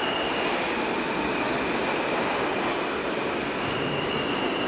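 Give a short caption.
New York City subway train running, heard from on board.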